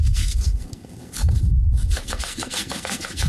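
Granny Smith apple, peel on, grated on a stainless steel box grater over a steel pot: fast rasping strokes, several a second, with low thuds under them. The strokes stop briefly about a second in and again near the end.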